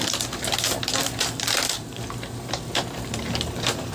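Rapid clicking and clattering of a clear plastic case and the small items inside it being handled, dense for about two seconds and then sparser.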